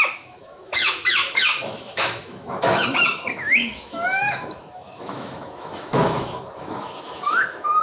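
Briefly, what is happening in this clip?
Indian ringneck parakeet chattering close up.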